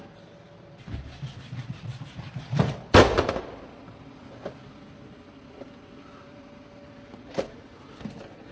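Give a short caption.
Four-legged robot running with a steady electric hum, with clicks, clanks and knocks from its joints and arm. A few louder crashes come at intervals.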